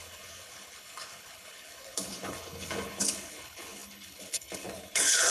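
Metal spoon stirring and scraping grated beetroot around an aluminium kadai, over a faint steady sizzle of frying in oil. The stirring strokes start about two seconds in and are loudest near the end.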